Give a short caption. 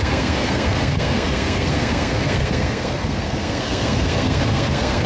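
Steady rushing of river water and a small cascade, with wind buffeting the microphone underneath.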